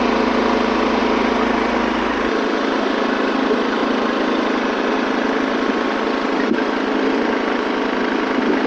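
Firman WH03242 dual-fuel inverter generator running steadily on propane from a barbecue tank, a constant even hum. A single sharp click cuts through it about two-thirds of the way in.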